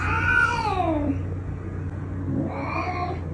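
A cat meowing twice: a long drawn-out meow that rises and then falls, then a shorter one about two and a half seconds in.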